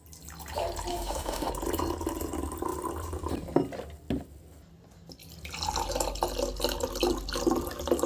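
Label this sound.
water tap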